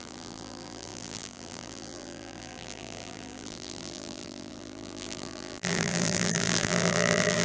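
Black Max 30cc four-stroke string trimmer engine running, its pitch slowly wavering up and down. About six seconds in it turns abruptly louder and deeper.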